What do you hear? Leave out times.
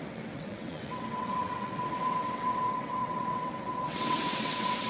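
Hamburg U-Bahn train standing at an underground platform with a low rumble.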